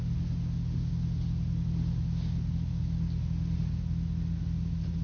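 A steady low hum with a layer of hiss, unchanging throughout.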